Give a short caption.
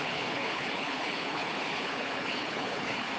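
Steady running noise inside a moving 81-760/761 'Oka' metro car: wheels on the rails and air rushing past in the tunnel, with a faint high whine that wavers slightly in pitch.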